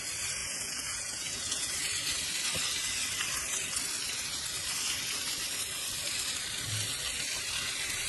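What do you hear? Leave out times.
Chicken drumsticks frying in oil in a pan, a steady sizzle.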